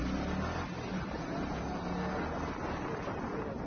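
Yamaha R15's single-cylinder engine running as the motorcycle rides along, with steady wind rush on the helmet microphone.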